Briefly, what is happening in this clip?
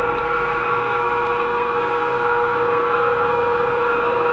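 Steady hum made of several held tones.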